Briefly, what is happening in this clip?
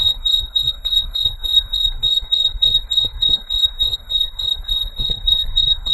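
A gas leak detector's built-in alarm buzzer beeps rapidly at a high pitch, set off by test gas in an operation test.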